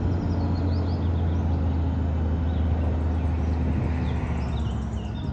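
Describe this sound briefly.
Diesel engine of an eight-wheel tipper truck running with a steady low hum while its hydraulic ram raises the tipper body.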